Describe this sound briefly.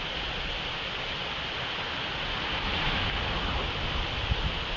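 Rushing water of a boulder-strewn creek tumbling through rapids: a steady, full hiss of white water.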